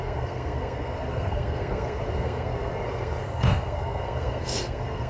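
Steady low hum in the background, with one sharp knock a little past the middle.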